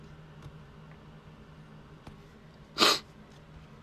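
One short, sharp burst of hissing noise about three seconds in, over a faint steady hum.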